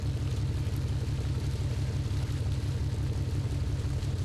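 Fishing boat's engine running steadily: a low, even sound with a fast, regular pulse.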